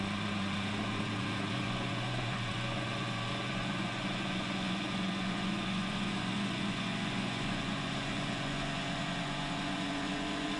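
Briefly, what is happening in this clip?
Open-wheel formula race car's engine heard from a camera mounted on the car, running hard around the track with a steady drone and a whine that rises and falls.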